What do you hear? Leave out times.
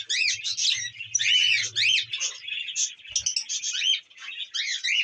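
Caged lovebirds and cockatiels chirping and squawking without a break, many high-pitched calls overlapping, with a few low knocks now and then.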